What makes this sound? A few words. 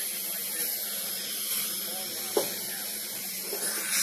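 dental suction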